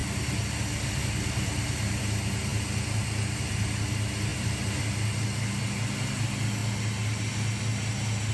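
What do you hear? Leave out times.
1957 Chevrolet truck's engine, fitted with FiTech throttle-body fuel injection, idling steadily on a run test.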